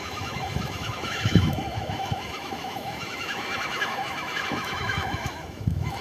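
A chorus of many frogs calling from the water, a dense, continuous mass of short croaking calls, with a couple of low thumps about one and a half seconds in and near the end.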